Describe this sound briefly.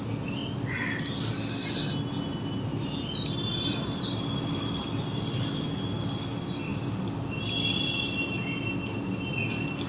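Small birds chirping and whistling in the background throughout, over a steady low hum, with soft clicks and chewing from eating paratha and vegetables by hand.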